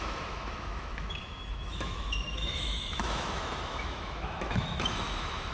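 Badminton rally in a large echoing hall: a few sharp racket hits on the shuttlecock spread through, with sports-shoe squeaks and footsteps on the wooden court floor.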